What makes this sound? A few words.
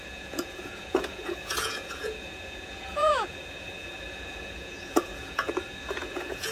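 monkey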